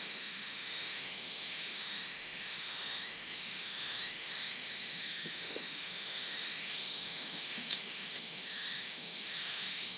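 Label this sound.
spray paint can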